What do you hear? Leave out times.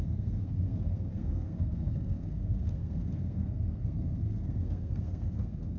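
Steady low rumble of a moving car heard inside the cabin: engine and tyre noise on the road.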